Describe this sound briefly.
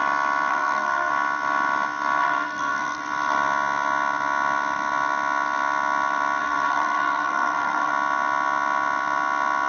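Grovers TIG (argon-arc) welder's arc: a few brief crackles as the arc is struck.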